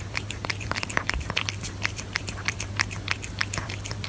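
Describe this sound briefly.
A cat lapping liquid from a bowl close to the microphone: a quick, even run of small wet clicks from its tongue, over a faint steady hum.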